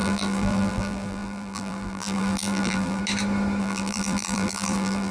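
A spoon clinking and scraping against a glass mixing bowl and a metal loaf tin while thick banana bread batter is scooped out. The clinks come as irregular sharp taps over a faint steady hum.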